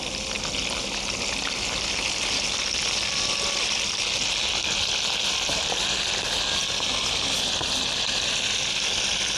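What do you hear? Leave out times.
Oil sizzling in a frying pan as pieces of partridge and dove fry with sliced tomatoes.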